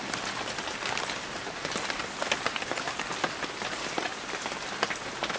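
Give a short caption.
Rain falling on a river's surface: a steady hiss with many sharp little ticks of drops striking the water.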